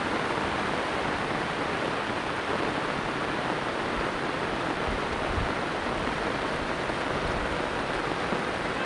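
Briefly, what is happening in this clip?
Heavy tropical rain falling steadily on the road and roofs, an even hiss with runoff water running. A few dull low thumps break through.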